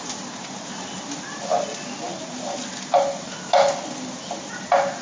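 Food sizzling in a frying pan on a gas stove, with a cooking utensil knocking against the pan several times, mostly in the second half, the loudest about halfway through; the pan rings briefly after each knock.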